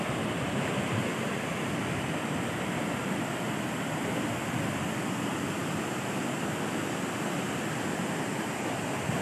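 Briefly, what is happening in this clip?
Waterfall cascading over granite rock into a pool: a steady rush of falling water.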